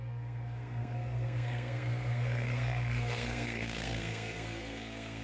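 A passing engine: a steady motor drone grows louder to a peak about three and a half seconds in, then fades.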